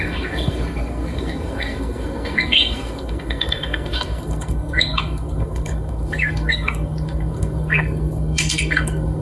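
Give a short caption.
Pet budgerigars chirping and chattering in short, scattered calls.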